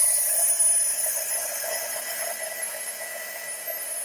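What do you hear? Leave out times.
Worx MakerX heat gun running steadily, a whine over rushing air, melting embossing powder on a pop-can aluminium wing.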